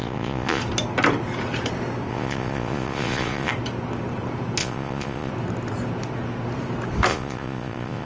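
Sharp metal clunks and clicks as a Tektronix plug-in module is handled and slid into the bay of a Type 564 oscilloscope mainframe, about four knocks spread out, over a steady low electrical hum.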